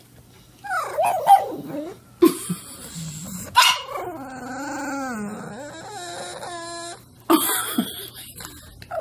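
A pug whining in long, wavering calls that slide down and up in pitch, with short sharp barks about three and a half and seven and a half seconds in.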